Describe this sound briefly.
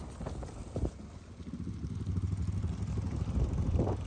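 Riding on a motorcycle: the low rumble of the engine under wind buffeting the microphone, with a few brief gusts along the way.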